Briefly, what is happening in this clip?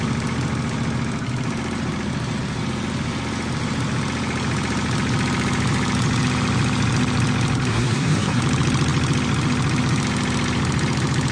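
ANZE CNC leather punching machine running, its punch head perforating leather in a fast, even stream of strokes too quick to count, over a steady low hum.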